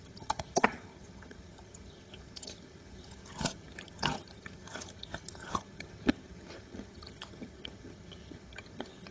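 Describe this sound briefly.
A person biting and chewing lumps of edible clay close to the microphone.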